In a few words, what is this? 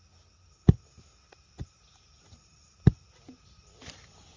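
knocks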